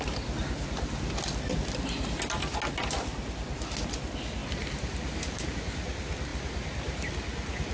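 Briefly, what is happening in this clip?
Open wood fire crackling, with scattered sharp pops over a steady low background noise.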